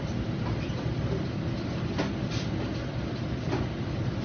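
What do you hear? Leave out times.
Steady low machine hum, with a few light clicks and knocks of welding gear being handled.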